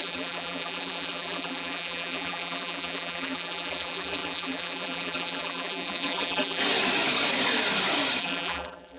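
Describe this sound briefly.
Bandsaw running steadily while wood segments are cut on a mitre sled.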